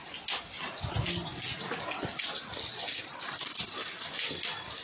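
Light drizzle: faint raindrops pattering and dripping in quick, irregular ticks over a soft hiss.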